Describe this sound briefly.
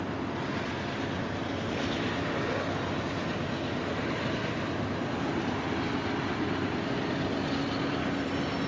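Union Pacific freight train's diesel locomotives running with a steady drone and rumble as the train rolls past.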